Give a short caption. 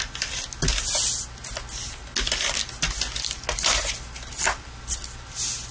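Paper and cardstock being handled on a desk: rustling and sliding, with several sharp taps and clicks as card pieces are pressed down and set in place.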